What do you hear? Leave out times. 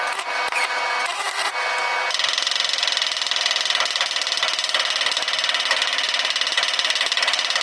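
A few scattered clicks.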